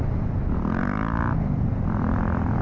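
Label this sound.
motorcycle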